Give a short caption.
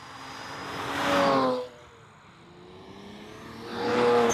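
BMW E92 335i's N54 twin-turbo inline-six, fitted with Vargas GC Lite turbos, running through a Turner Motorsport valved stainless exhaust with the valves open, in a string of hard drive-bys.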